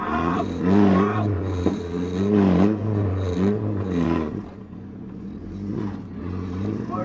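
Nissan Silvia S14's SR20 four-cylinder engine heard from inside the cabin, revving up and down hard as the car is driven. It gets quieter from about four and a half seconds in.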